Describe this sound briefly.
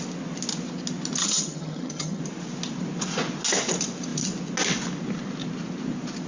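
Small plastic clicks and taps of a Kwikset keyless deadbolt's housing being handled and pulled apart by hand.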